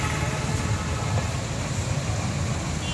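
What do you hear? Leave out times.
Street traffic noise: a steady rumble of passing road vehicles.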